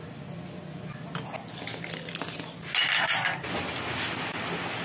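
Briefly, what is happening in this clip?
Kitchen prep sounds: a cleaver knocking on a plastic cutting board, water running in short spells, and pots and utensils clattering.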